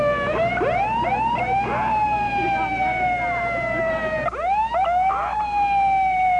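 A vehicle siren sounding: it swoops up sharply, then holds a slowly falling wail broken by repeated quick upward whoops, and cuts off abruptly about six and a half seconds in.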